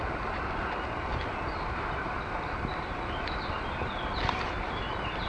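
Steady noise of river water moving and wind on the microphone as a released wels catfish swims away, with a few faint high chirps in the middle.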